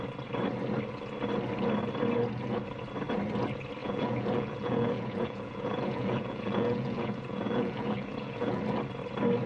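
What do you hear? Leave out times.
D18 American pumping-unit gearbox running open-topped, its helical gears turning through the oil bath with a steady gear noise and oil splashing. The gear noise comes from a new gear that has not yet worn in to mate with the high-speed gear.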